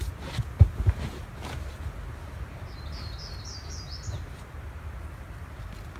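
A few soft thumps and scuffs as a climber sits down onto a foam crash pad, then a bird sings a quick run of about six high chirps midway through.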